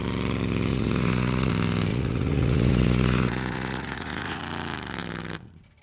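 A straight-piped, dual-exhaust engine on an old Coachmen motorhome running under throttle as the motorhome accelerates away, towing a recovery rope. The engine note bends in pitch and grows louder to about halfway, then fades as the vehicle draws off. It cuts off abruptly at the end.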